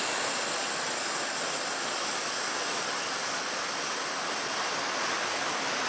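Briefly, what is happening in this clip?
Hot-air balloon's propane burner firing.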